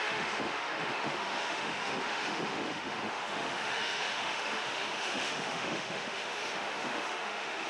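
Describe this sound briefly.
Jet engines of a taxiing Boeing 737 running at low taxi power: a steady, loud engine noise.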